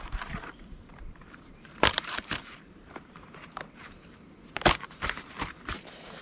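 Slabs of dry tree bark being handled and laid onto stacked logs: scraping and crackling, with several sharp knocks as the pieces are set down, the loudest about one and a half seconds in and again about four and a half seconds in.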